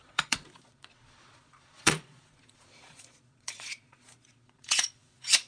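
Hard plastic Glock pistol case being opened: two quick latch clicks, then a louder knock of the lid about one and a half seconds in. Then scraping and two sharp clacks as the cutaway Glock 19 is handled and lifted out of the foam.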